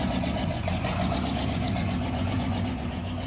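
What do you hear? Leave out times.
Classic Riva wooden runabout's inboard engine running at low revs, a steady low-pitched note, fading gradually as the boat pulls away.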